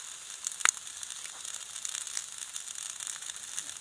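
Campfire of logs and green pine branches crackling and hissing, with a sharp pop just under a second in.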